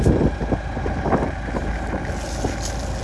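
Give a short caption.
Rough-terrain forklift's engine running under load as it lifts the front end of a truck on a chain.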